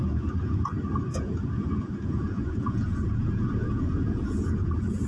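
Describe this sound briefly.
Car driving along a concrete road, heard from inside the cabin: a steady low rumble of engine and tyres.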